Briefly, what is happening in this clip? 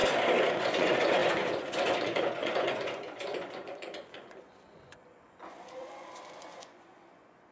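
Jungheinrich ETVQ20 four-way electric reach truck manoeuvring: a mechanical whirring from its electric drive and wheels, swelling in two long louder stretches.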